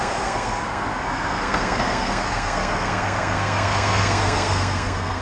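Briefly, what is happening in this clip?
Road traffic: cars driving past on a busy street.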